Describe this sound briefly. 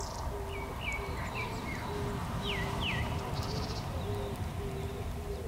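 Outdoor nature ambience.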